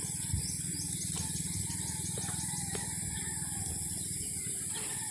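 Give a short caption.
Outdoor riverside ambience: scattered short bird calls and chirps over a steady high hiss and a low background rumble.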